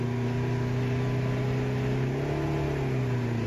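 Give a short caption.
Straight-piped Detroit Diesel 8V92TA two-stroke V8 diesel, with blower and turbo, pulling the fire truck down the road, heard from inside the cab. The engine note climbs and drops back a few times as the truck accelerates.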